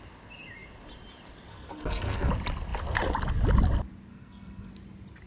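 Kayak paddle strokes splashing in river water: about two seconds in, a loud stretch of paddling and sloshing starts, and it stops abruptly about two seconds later.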